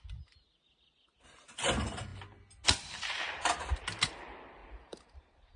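Over-and-under shotgun with an Atec A12 suppressor firing a single S&B subsonic shell: a sharp report just before three seconds in, its echo resonating between the valley sides and fading over about two seconds. A shorter, duller burst of noise comes about a second before the report.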